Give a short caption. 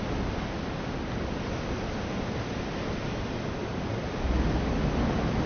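Ocean surf breaking at the mouth of a sea cave, heard from inside the rock tunnel as a steady roar of rushing water.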